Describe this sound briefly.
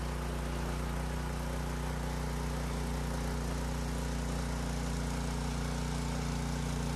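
Rear-tine rototiller's small gasoline engine running steadily while tilling sand into the soil.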